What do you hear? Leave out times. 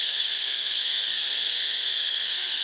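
A steady, fairly loud chorus of insects.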